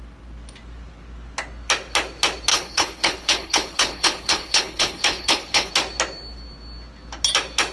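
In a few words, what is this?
hammer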